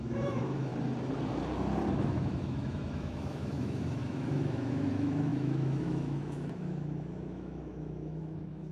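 A motor vehicle's engine running steadily, its low hum drifting slightly up and down in pitch. There is a short higher note about half a second in.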